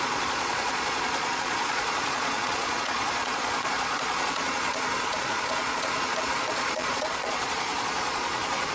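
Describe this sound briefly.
Homemade sawmill running steadily, its blade cutting through a wooden plank.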